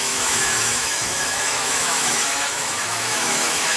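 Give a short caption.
Power tool working timber: a steady, continuous machine noise whose pitch dips and rises gently as it bites into the wood.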